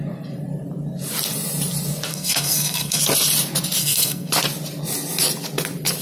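Paper pages of a booklet being turned by hand, rustling with a run of sharp crackles. It starts about half a second in and stops shortly before the end, over a faint low hum.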